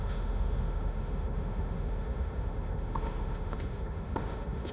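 Tennis rally: a few sharp pocks of the ball off rackets and the hard court, the loudest about four seconds in, over a steady high-pitched chirring of insects.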